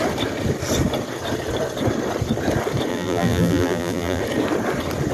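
Bicycle riding along an asphalt path on nearly flat tires: a steady tire-and-frame rumble with irregular low bumps, and wind on the microphone.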